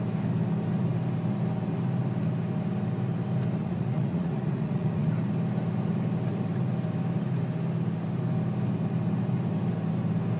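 Tractor diesel engine running steadily under load while pulling a Simba X-Press disc cultivator through the soil, a constant low drone heard from the tractor's cab.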